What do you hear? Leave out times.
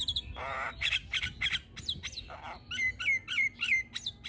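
Javan myna (jalak kebo) chattering and squawking in rapid strings of harsh calls, clicks and whistles.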